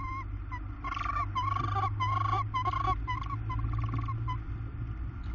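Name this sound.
owl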